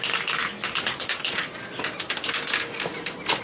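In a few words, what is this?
aerosol spray can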